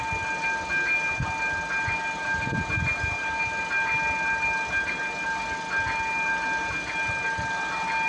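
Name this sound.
crossing bell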